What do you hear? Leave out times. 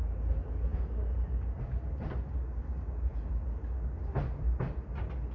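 Commuter train running slowly, heard from inside the carriage: a steady low rumble.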